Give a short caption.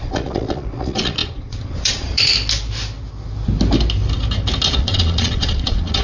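Socket ratchet wrench clicking as it undoes the bolts holding the stator of an LG front-loader's direct-drive washer motor, with light metal clinks of the tool and bolts against the stator.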